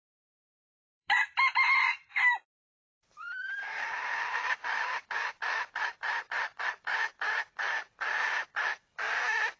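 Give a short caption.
Red junglefowl (wild chicken) calling.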